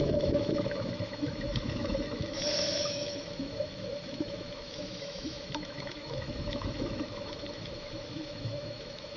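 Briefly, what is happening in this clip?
Underwater sound of a scuba diver's regulator.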